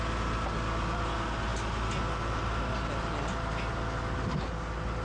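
The engine of a large pumpkin harvesting machine running steadily with a low hum, with a few short knocks over it.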